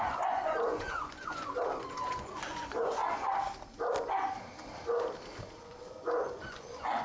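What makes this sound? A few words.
puppy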